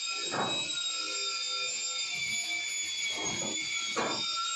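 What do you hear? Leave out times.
Angle grinder fitted with a wire wheel brush, its motor giving a steady high-pitched whine as it scrubs rust off a steel pipe. Irregular rasping bursts come each time the brush bites into the metal.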